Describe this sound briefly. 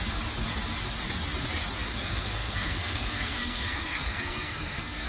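Portable line boring machine running, its boring bar turning a cutting tool through a steel bore: a steady hissing cutting noise over a low rumble.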